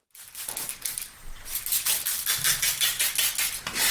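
A thin maple guitar side being handled: a quick run of small clicks and wooden clatter, turning into louder rubbing near the end.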